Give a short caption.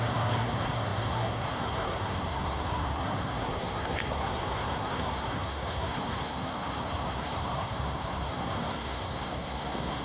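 Steady high-pitched insect chorus.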